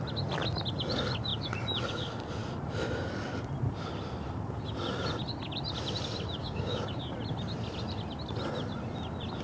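A songbird singing two runs of rapid, quick down-slurred chirps, one early and a longer one from about four and a half seconds in. Under it, soft footsteps on a paved path at about one step a second.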